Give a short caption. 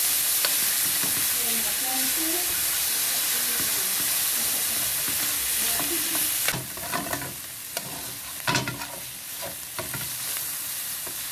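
Flaked salt fish sizzling as it fries in hot oil in a stainless steel pan, frying toward a light crunch, while a utensil stirs and scrapes it around the pan.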